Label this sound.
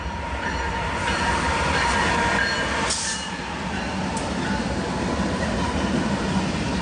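freight train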